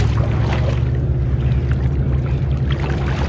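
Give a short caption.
Steady low motor hum, with a few brief water splashes from the hooked sturgeon and the wading man in the shallows.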